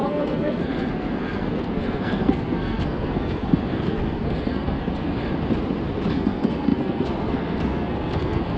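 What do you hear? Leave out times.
Wagon loaded with seashells being pulled over sand: a steady rattling clatter of shells jingling against one another in the wagon.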